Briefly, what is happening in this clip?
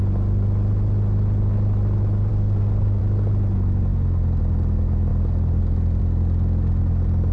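Small single-engine propeller plane's piston engine running, heard from inside the cockpit while taxiing.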